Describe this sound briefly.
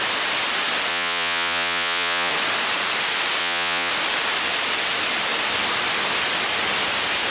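A tall waterfall plunging onto rock and into a pool: a loud, steady rush of falling water with no change over time.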